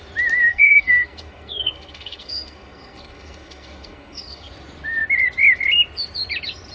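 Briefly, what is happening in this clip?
Songbirds singing.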